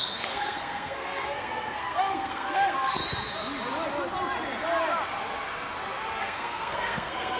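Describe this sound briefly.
Many overlapping voices calling and shouting across a large, echoing wrestling hall, with dull thuds on the mats.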